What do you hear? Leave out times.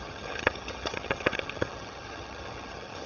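Frozen pork belly sizzling in a waffle maker.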